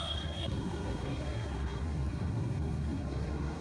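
Night street noise: a steady low rumble with faint voices, and a brief high-pitched tone in the first half second.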